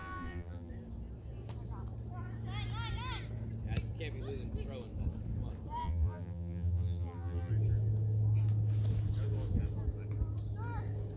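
Low, steady engine hum of a motor vehicle near the field, swelling to its loudest from about six seconds in and dropping off at the end, with scattered voices calling out over it.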